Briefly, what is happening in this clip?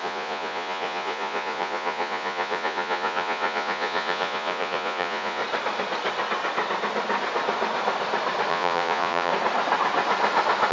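BR Standard Class 4MT 2-6-4 tank steam locomotive working as it approaches, its two-cylinder exhaust beats growing steadily louder.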